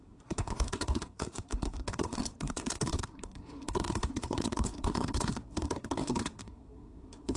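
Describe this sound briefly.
Typing on a computer keyboard.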